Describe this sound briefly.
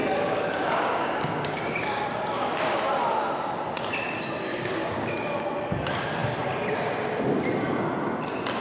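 Badminton rackets hitting a shuttlecock in a rally, sharp repeated hits echoing in a large sports hall, over continuous indistinct chatter of many voices.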